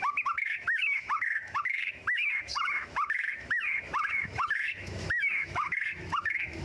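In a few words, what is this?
songbird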